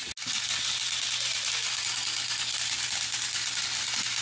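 Remote-controlled toy boxing robot running: its small electric motor and plastic gears make a rapid, even clatter over a steady hum as its arms punch.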